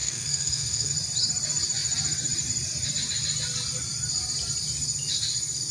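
Insects trilling steadily at a high pitch in thick waterside vegetation, with a faint low rumble underneath.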